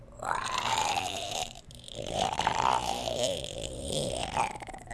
Sound effects > Animals
vocal zombie growl 2